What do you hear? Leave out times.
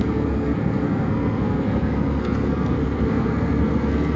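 Inline-six Detroit Diesel Series 60 engine of an MCI D4000 coach, heard from on board while the bus is under way.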